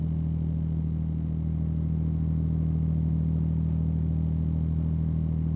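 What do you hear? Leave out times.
Fishing boat's diesel engine running steadily with a deep, even hum.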